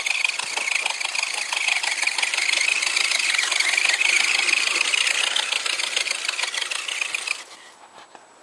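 Radio-controlled scale truck's motor and gear drivetrain whirring as it crawls through snow, then cutting off suddenly about seven and a half seconds in as the truck stops.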